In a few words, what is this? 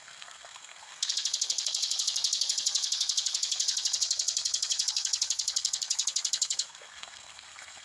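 prinia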